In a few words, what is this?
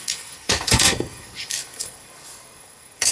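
electric screwdriver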